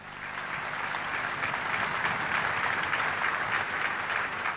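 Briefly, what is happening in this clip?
Large crowd applauding.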